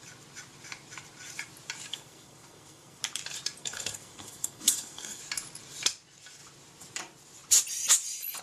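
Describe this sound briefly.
Scattered clicks, knocks and scrapes of hands working inside a wooden box camera, freeing an old film spool with metal ends on a wooden spindle.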